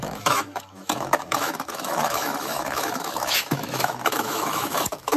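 Two Hasbro Beyblade Burst tops, Surge Sphinx and Eclipse Devolos, spinning in a plastic stadium: a continuous whirring scrape of their tips on the plastic floor, broken several times by sharp clacks as they collide.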